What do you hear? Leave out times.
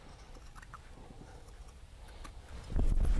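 Scissors cutting through soft leather hide, faint quiet snipping.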